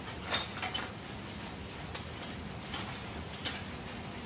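About half a dozen light metal clinks, spaced irregularly, as the steel steering arm, nut and washer on an Eicher 364 tractor's front stub axle are handled and fitted. A low steady hum lies underneath.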